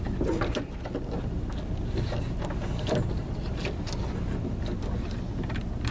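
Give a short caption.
Scattered clicks, taps and rustles of a heavy battery cable and its terminal hardware being handled and pulled into place in an engine bay, over a low steady background noise.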